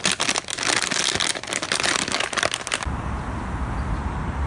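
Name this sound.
packaging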